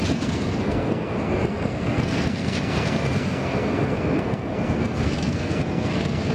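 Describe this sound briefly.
NS VIRM double-deck electric multiple unit running into a station platform close by: a loud, steady rumble of steel wheels on rail, with a faint whine above it.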